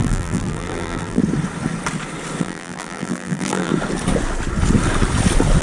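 Water rushing and splashing along a surfski's hull as it is paddled fast through choppy sea, with wind rumbling on the microphone and the splash of paddle strokes. The wind rumble eases for about a second midway.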